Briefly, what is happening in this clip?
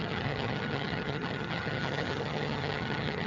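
Kubota rice combine harvester running steadily as it cuts and threshes rice: a low diesel engine hum under a dense, even whir of the cutting and threshing machinery. The engine note shifts slightly a couple of times.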